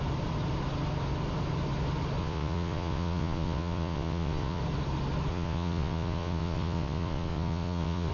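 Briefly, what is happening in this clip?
Helicopter in flight: a steady, loud drone of rotor and turbine, with a strong low hum and a few steady higher tones that do not change.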